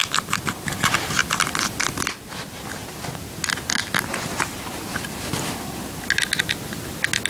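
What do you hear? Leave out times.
Plastic LEGO pieces clicking as they are pressed onto a small speed-boat model, in scattered clusters of sharp clicks.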